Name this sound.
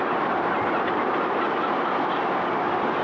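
steam locomotive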